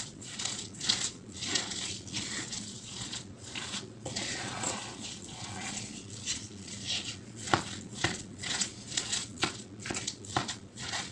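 White plastic rice paddle stirring and folding freshly cooked sushi rice in a pot, mixing in the rice vinegar: faint, irregular soft scrapes and small taps against the pot.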